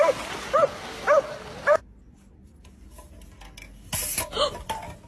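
A dog barking four times, about half a second apart, over a steady hiss of surf. Then the sound cuts off to a quieter stretch of light clicks and knocks with a short rustle.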